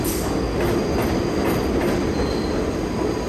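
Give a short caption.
New York City subway train of Kawasaki R62 cars running along the track through an underground station: a steady heavy rumble with repeated clicks of wheels over rail joints and a thin, high wheel squeal.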